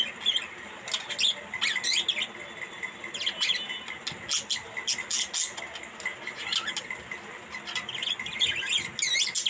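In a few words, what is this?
parrot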